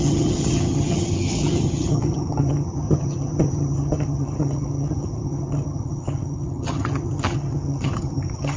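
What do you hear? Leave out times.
Footsteps along a gravel path as the person filming walks, over a steady low rumble of wind or handling noise on the phone's microphone, with a few scattered crunches and clicks.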